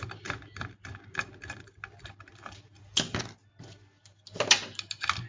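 Light metal clicks and taps from handling the small parts of an opened hard disk drive and setting a screwdriver to its screws, with a couple of louder clatters past the middle.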